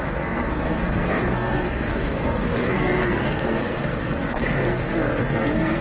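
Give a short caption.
RGT Rescue LC70 1/10-scale RC rock crawler's electric motor and drivetrain running as it crawls over loose rocks. Its tyres and the stones give frequent clicks and knocks throughout.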